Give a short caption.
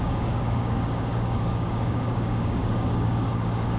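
Cessna 150's four-cylinder Continental O-200 engine and propeller running with a steady, unchanging drone and a strong low hum, heard from inside the cabin.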